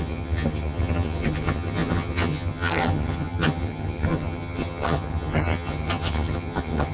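A cardboard box being opened and handled by hand: scattered taps, clicks and scrapes of the flaps, with one louder rasp about two and a half seconds in.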